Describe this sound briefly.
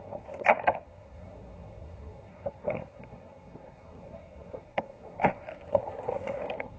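Beaded bracelets being handled.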